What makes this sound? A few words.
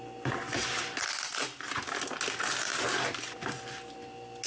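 water tap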